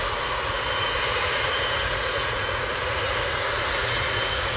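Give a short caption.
Boeing 777 jet engines running at low taxi power, a steady rush with a thin high whine, growing louder as the airliner nears.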